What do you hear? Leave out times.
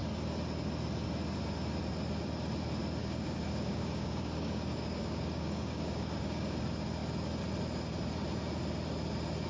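A Van's RV-6 light aircraft's piston engine and propeller running steadily in flight, heard from inside the cockpit: a constant low hum with a faint high whine.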